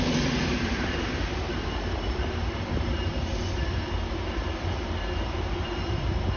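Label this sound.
train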